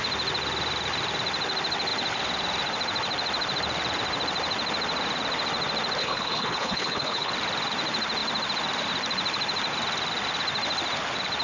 Yangjaecheon, Autumn, Crickets
양재천, 야간, 풀벌레